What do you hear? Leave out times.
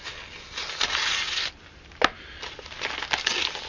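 A plastic mailer being slit open with a Buck 110 folding knife.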